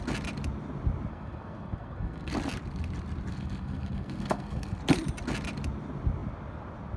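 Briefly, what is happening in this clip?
Bicycles with loaded pannier bags clattering over the kerbs and bumps of a road crossing.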